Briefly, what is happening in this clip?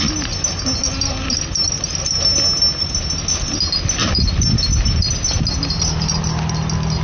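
Many small birds chirping, a dense high tinkling twitter that goes on throughout, over a low rumble.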